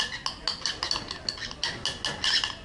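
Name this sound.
spoon stirring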